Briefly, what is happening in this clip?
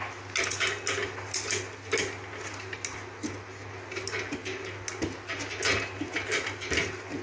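Steel pliers clicking, knocking and scraping irregularly against the metal pipe and valve of a hand-operated grease pump while its discharge valve is being unscrewed, over a steady low hum.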